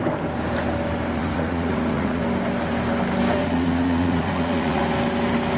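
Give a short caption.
Sumitomo SH300 30-ton excavator's diesel engine running steadily under hydraulic load while grading soil, its tones shifting slightly in pitch as the hydraulics work.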